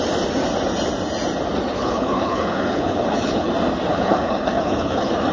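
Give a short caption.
Norfolk Southern freight train's cars rolling steadily across a long stone arch bridge: a continuous wheel-on-rail rumble that holds level throughout, with no horn.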